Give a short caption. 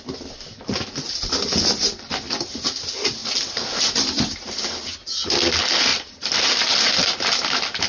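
Packaging of car suspension parts being handled and unwrapped: rustling and crinkling with scattered clicks and knocks.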